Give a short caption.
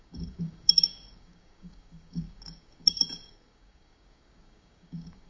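Small loose steel ball bearings clinking and rattling against the metal bearing carriage and one another while they are loaded into it, in scattered groups of sharp clicks with a brief high ring after each.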